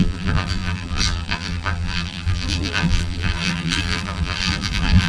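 Small irregular metal clicks and ticks as a bolt with a washer is turned by hand and threaded into the catalytic converter's exhaust flange.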